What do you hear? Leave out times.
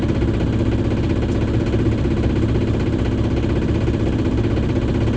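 Shipman 28 sailboat's inboard engine running steadily under way while motoring, a constant low hum.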